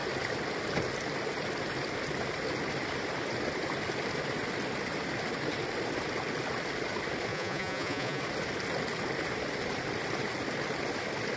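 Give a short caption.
Shallow river rushing and babbling over stones and pebbles, a steady flow.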